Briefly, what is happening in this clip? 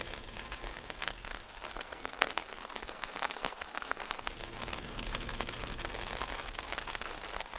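Rain pattering on a tent's fabric as dense fine drops.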